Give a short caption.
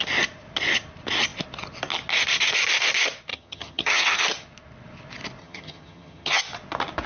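Hand sanding a thin plastic servo cover's edges and corners with 220-grit sandpaper on a small sanding block.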